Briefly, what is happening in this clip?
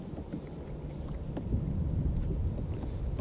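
Wind buffeting the microphone on a kayak at sea, a steady low rumble with scattered small clicks.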